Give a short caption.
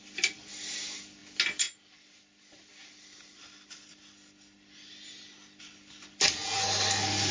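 Metal clicks and knocks as the carbide flow-drill bit is fitted in the milling machine's chuck.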